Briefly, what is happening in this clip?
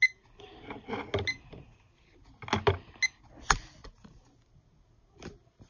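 Irregular clicks, knocks and light rattles of small plastic clocks being handled on a wooden bedside table, a few of them sharper bumps with a short high ring.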